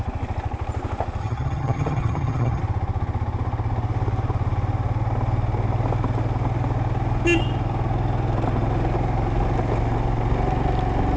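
Royal Enfield Himalayan's single-cylinder engine running steadily while riding, with one brief sharp sound about seven and a half seconds in.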